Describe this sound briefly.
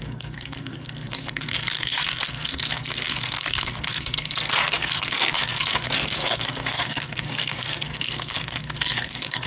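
Foil trading-card pack wrapper crinkling and tearing as a Donruss Optic football retail pack is ripped open.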